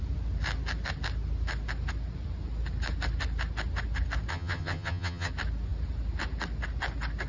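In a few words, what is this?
felting needle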